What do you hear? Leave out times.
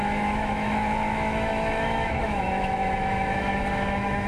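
Toyota Yaris rally car's engine heard from inside the cabin, running hard under load: its pitch climbs through each gear and drops at every upshift, several times over.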